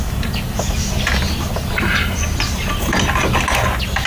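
Light metallic clicking from a motorcycle's small four-stroke engine being turned over by hand with a 14 mm wrench on the magneto nut, with a short run of sharper clicks a little after three seconds in.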